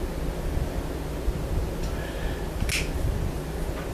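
Low steady room hum with a single sharp click about three seconds in.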